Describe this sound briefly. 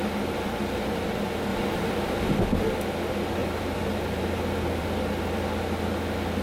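A steady low mechanical hum, with a handful of short thumps scattered through it.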